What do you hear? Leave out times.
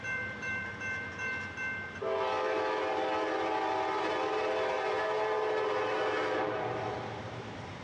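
Norfolk Southern GE AC44C6M diesel locomotive approaching, its low rumble slowly growing louder.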